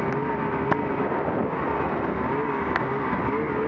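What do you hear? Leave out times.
Snowmobile engine running at speed, its pitch wavering up and down with the throttle, with a few sharp clicks scattered through.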